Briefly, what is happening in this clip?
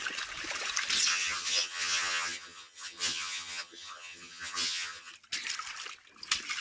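Water splashing and sloshing in a shallow inflatable paddling pool as a child moves and kicks in it. It comes in bursts.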